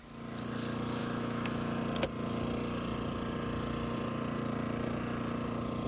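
Portable generator engine running steadily at close range, with a single sharp knock about one and a half seconds in.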